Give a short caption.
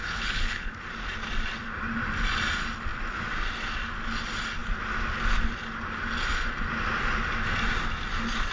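Skis scraping and carving on hard-packed groomed snow during a fast descent, the noise coming in repeated surges, with wind rushing over the onboard camera's microphone.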